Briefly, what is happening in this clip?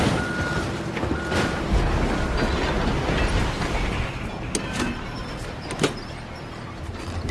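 Construction-site machinery running.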